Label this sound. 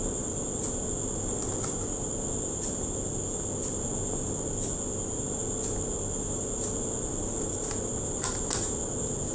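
background drone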